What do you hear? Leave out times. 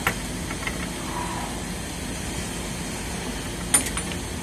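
Spanner clinking and tapping on an air compressor's metal pipe fittings at irregular intervals, over a steady low machinery hum.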